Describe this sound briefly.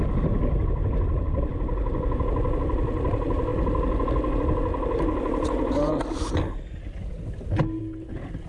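Small motorcycle's engine running steadily while riding a rough gravel road, with road and wind noise.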